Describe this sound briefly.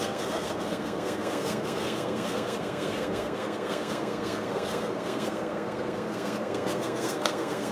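Paper towels rubbing and scrubbing over a cast-iron engine cylinder block as it is wiped dry, in irregular scratchy strokes, over a steady background hum.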